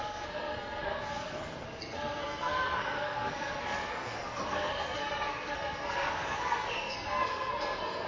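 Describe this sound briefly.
A basketball being dribbled on a gym floor during live play, with indistinct players' and spectators' voices echoing in a large gymnasium.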